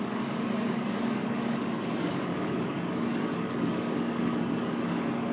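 Steady background rush with a constant low hum and no sudden events; the toilet is not being flushed.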